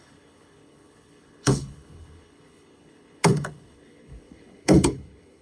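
Three loud bangs, each a sharp knock with a short ring after it, spaced about a second and a half apart.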